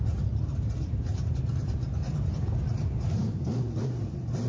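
Several big touring motorcycles riding slowly past in a line, their engines rumbling steadily at low speed.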